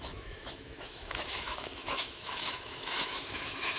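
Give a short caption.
A beagle panting as it noses through tall grass, with scattered rustles and snaps of grass stems.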